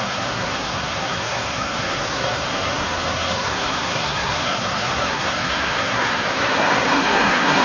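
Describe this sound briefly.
Car engine idling steadily.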